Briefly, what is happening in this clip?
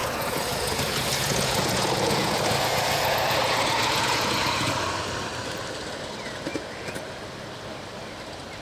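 A ridable live-steam model steam locomotive, a black Reichsbahn-style streamliner, running past.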